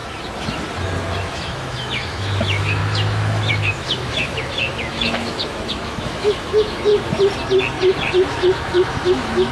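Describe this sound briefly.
Birds calling: many short, high, falling chirps repeated again and again.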